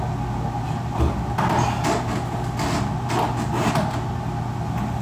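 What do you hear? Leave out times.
Handling noise.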